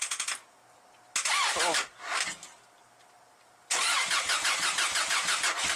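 1995 Subaru Legacy's EJ22 flat-four being cranked over by the starter on its first start attempt after months sitting and a turbo relocation. There are three goes: a short burst, a second short one that winds down in pitch, then a long steady crank from about halfway through, pulsing about five times a second.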